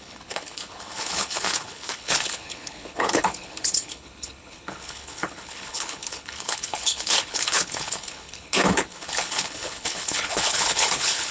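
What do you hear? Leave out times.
Polyethylene foam packing sheet and plastic tape crinkling and rustling as a parcel is unwrapped by hand, with scissors cutting through the tape. Irregular crackles throughout.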